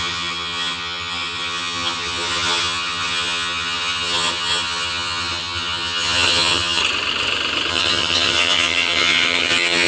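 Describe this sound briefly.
Diesel farm tractor engines running under load as they pull trailers.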